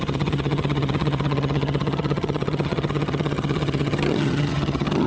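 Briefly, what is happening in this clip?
Honda CRF250 dirt bike's single-cylinder four-stroke engine, fitted with a Yoshimura exhaust, idling steadily just after starting.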